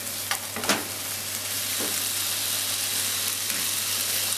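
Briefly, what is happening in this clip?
Salmon and sliced potatoes sizzling steadily in a nonstick frying pan.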